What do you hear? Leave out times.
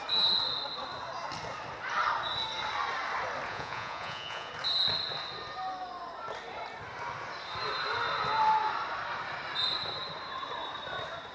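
Indoor volleyball in a large, echoing gym hall.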